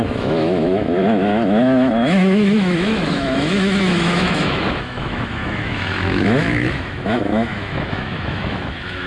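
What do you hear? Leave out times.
Two-stroke enduro dirt bike being ridden hard off road. The engine note keeps rising and falling as the throttle is blipped and held and gears are changed, with short stretches of steadier, rougher running.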